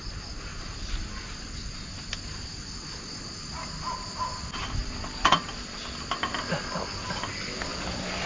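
Night chorus of insects such as crickets: a continuous, steady high-pitched trill over a low rumbling background, with a couple of faint knocks a little past halfway.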